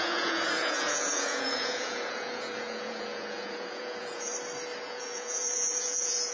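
Steady hiss with a faint constant hum running through it. The hiss is louder at first and eases off over the first two seconds, and a high-pitched buzz comes in briefly about a second in and again near the end.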